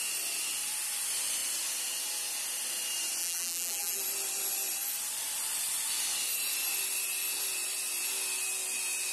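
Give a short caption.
Corded electric car polisher with a foam pad running against a car's painted door: a steady motor whine whose pitch dips and recovers slowly as the pad is pressed and worked over the paint, with a rushing hiss of pad on paint.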